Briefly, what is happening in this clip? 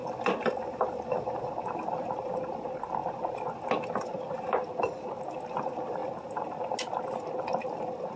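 A wooden spoon stirring a thick, bubbling sauce in an enamel Dutch oven over a steady hiss of boiling on the stove. The spoon clicks against the pot now and then.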